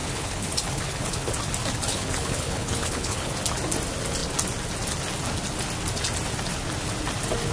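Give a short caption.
Steady rain falling on leafy plants and a wooden bench: an even hiss crowded with many small, crisp drop hits.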